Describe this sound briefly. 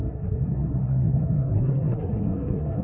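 Bus engine and road noise heard from inside the passenger cabin: a steady low drone, with a few brief clattering knocks along the way.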